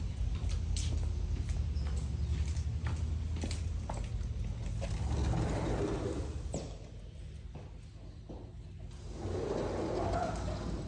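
A sliding glass patio door being slid open and then shut, with a sharp thud near the end as it closes, amid scattered footsteps and handling knocks.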